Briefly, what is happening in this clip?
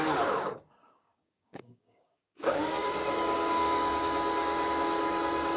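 A 12-volt drill motor turning a threaded rod to lower a coop door, running with a steady whine.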